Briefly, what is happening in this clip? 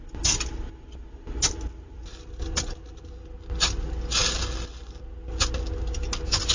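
Water drops sizzling on a hot surface, the evaporating noise of defrost meltwater hitting a refrigerator's heater: irregular short hisses and ticks, with a few longer hisses, over a steady low rumble.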